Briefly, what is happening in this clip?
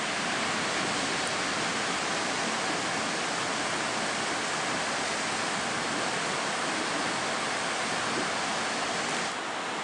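Steady rushing noise of ocean surf breaking on the shore.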